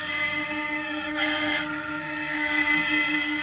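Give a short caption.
Woodmaster 4-axis, 16-spindle CNC wood router running, its spindles whining steadily as the cutters shape wooden chair and table legs.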